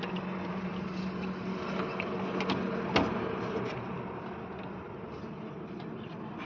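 Scattered clicks and knocks of hands handling a truck's plastic fuse box, the sharpest click about two and a half seconds in, over a steady low hum that fades out about three and a half seconds in.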